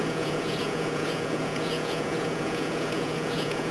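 Oxyhydrogen (HHO) torch flame burning with a steady hiss as it melts rock and glass, over a low steady hum.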